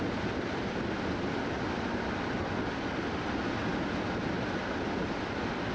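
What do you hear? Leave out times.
A car driving at a steady speed: continuous road noise from the tyres, with wind and engine hum.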